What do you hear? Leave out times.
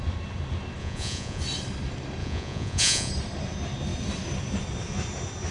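Freight train of hopper and grain cars rolling past: a steady low rumble of steel wheels on rail.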